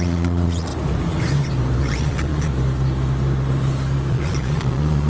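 Car engine and road noise heard from inside the cabin: a steady low hum whose pitch shifts about a second in and then holds steady.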